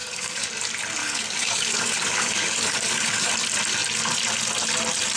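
Water running from an open outdoor tap into a tiled wash trough, a steady splashing hiss that gets louder about one and a half seconds in.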